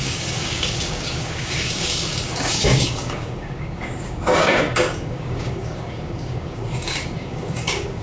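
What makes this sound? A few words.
kitchen utensils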